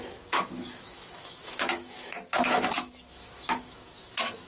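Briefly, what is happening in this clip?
Metal parts of a refrigeration compressor clinking, tapping and scraping as the valve plate is worked loose from the cylinder block.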